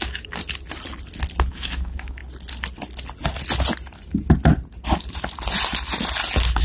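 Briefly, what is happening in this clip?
Clear plastic wrapping crinkling and tearing as it is pulled open by hand, in irregular rustling bursts with a couple of short pauses.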